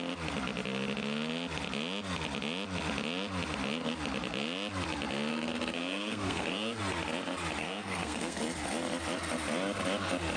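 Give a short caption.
RENNtech SLR racing kart's two-stroke engine running on its stand while warming up after a cold start. It first holds a steady high idle.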